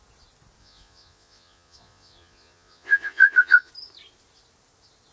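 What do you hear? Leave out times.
Eastern rosella calling.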